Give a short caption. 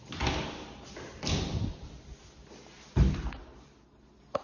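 An interior closet door being handled: a click, two brief scraping swishes.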